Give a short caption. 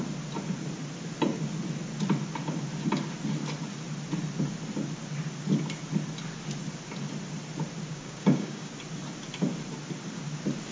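Hand ratchet clicking in short, irregular bursts with light metal clinks as a caliper-bracket bolt is run into a wheel-hub upright. A steady low hum sits underneath.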